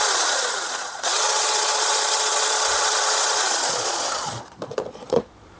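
A 21 V cordless mini chainsaw runs with no load in two trigger pulls, a short one and then one of about three seconds. Its motor whines at a steady pitch over the chain's hiss, and the pitch falls as it spins down after each release. A few light knocks come near the end.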